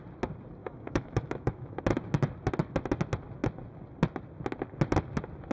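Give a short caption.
Fireworks display.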